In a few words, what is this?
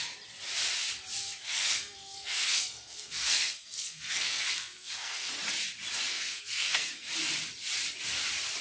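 broom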